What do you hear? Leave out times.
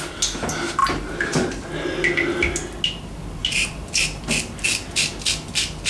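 Double-edge safety razor (Wilkinson Sword twist-to-open.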